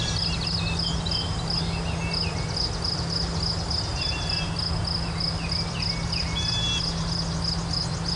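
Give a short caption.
Crickets chirping in a steady, evenly pulsed high trill, with short scattered bird calls over a low rumble of wind.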